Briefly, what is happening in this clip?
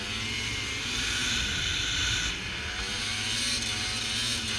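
Dirt bike engine revving up and easing off in repeated surges.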